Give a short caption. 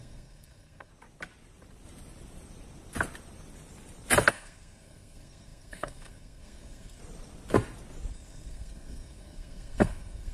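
Wood being chopped with a blade.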